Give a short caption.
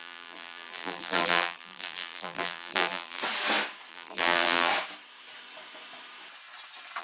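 A large plywood sheet being handled onto a steel frame: a series of irregular scrapes and knocks of wood sliding and bumping on metal.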